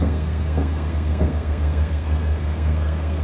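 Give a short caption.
Diesel passenger train running along the track, a steady low rumble heard from a carriage window.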